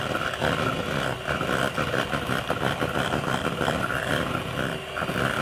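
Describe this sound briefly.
Electric hand mixer running steadily, its wire beaters whisking instant vla (custard powder) and cold water and rattling in a stainless steel bowl.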